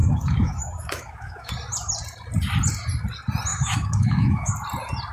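Wind buffeting the microphone of a bicycle-mounted camera in uneven gusts, with birds chirping repeatedly in the trees and a couple of sharp clicks.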